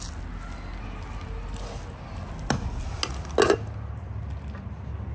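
Perforated metal skimmer stirring cooked rice in an aluminium pot, then knocking against the pot three times in quick succession, the last knock loudest.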